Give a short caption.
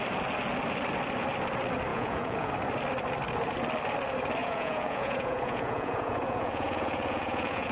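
Yamaha XT250's single-cylinder four-stroke engine running under way on the road, over steady wind rush. Its note rises and falls with the throttle.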